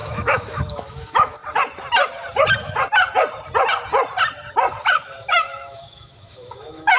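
Hunting beagles barking in quick succession on the chase, about two to three barks a second, then a short lull and one more bark near the end.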